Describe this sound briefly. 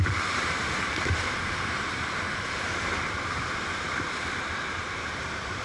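Whitewater of a big river rapid rushing and crashing over a tule reed raft, heard close from the raft.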